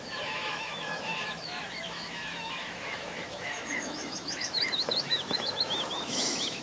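Wild birds calling in the background, mostly short chirps, with one bird giving a run of quick, repeated falling notes about three and a half to five and a half seconds in.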